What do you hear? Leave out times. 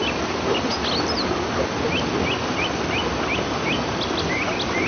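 River water rushing steadily, with birds chirping over it: many short chirps and a few brief whistled notes.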